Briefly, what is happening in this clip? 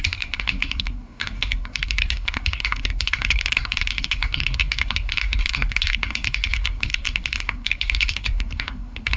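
Typing on a Space65 R3 gasket-mount 65% custom mechanical keyboard fitted with stock, unlubed Red Jacket switches: a fast, continuous run of crisp keystroke clacks with a few brief pauses.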